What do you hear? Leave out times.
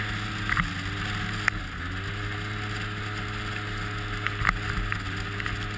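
Polaris RZR 800 side-by-side's twin-cylinder engine running at steady revs as it drives on ice.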